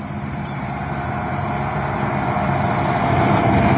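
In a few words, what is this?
SUV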